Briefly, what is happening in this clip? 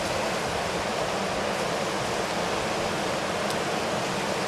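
Fast mountain river rushing steadily over rocks and boulders in a whitewater riffle.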